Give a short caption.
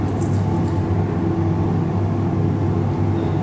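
A steady low machine hum, even in level throughout.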